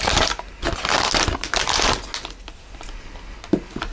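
Clear plastic bag of a model rocket kit crinkling as it is handled and opened, in quick crackly bursts for about the first two and a half seconds, then quieter with a faint knock near the end.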